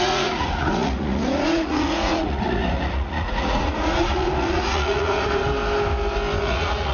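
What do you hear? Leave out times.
Drift cars at full throttle, the engine pitch rising and falling continuously as they slide around the course, with tyres squealing and skidding.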